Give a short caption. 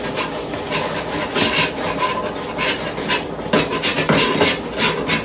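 A pan being scrubbed in the sink: irregular rasping scrub strokes.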